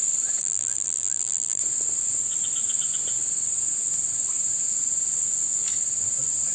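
Insects buzzing in a steady, high-pitched chorus, with a few faint short chirps about half a second in and a quick run of about seven faint pips around two and a half seconds in; the sound cuts off suddenly near the end.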